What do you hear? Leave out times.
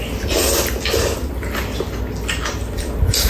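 Stir-fried ganjjamppong noodles being slurped and chewed at the table.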